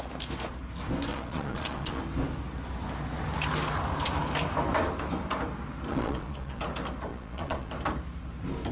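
Metal clanks and clicks of a steam-heating pipe coupling being handled and joined between a steam locomotive and the first coach, over a steady low hum.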